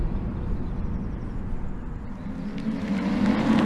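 BMW i4 electric car approaching along the road: tyre and wind noise swells through the second half, with a humming tone rising with it.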